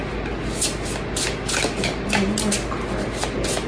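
A deck of oracle cards being shuffled in the hands: a run of soft, irregular card slaps, about four a second, starting about a second in.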